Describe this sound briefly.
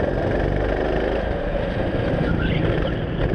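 Racing kart engine running hard on track, its pitch rising and falling with the throttle.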